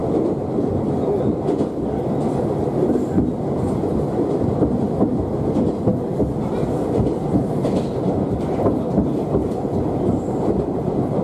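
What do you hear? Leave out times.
Moka Railway diesel railcar running at speed, heard from inside the carriage: a steady rumble of engine and wheels, with the clickety-clack of the wheels over rail joints.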